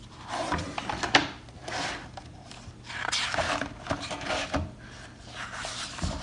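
Pages of a hardcover picture book being turned and handled: soft paper swishes and rustles, with a few light knocks.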